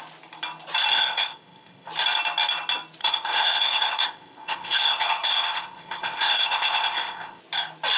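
Iron weight plates clinking and rattling on the sleeves of a loaded barbell, a burst of ringing metallic clinks with each rep of a back squat. A faint steady hum runs underneath.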